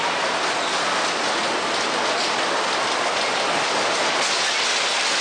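Hoosier Hurricane's wooden roller coaster train rolling along the track through the station, a loud, steady rolling noise on the wheels and track.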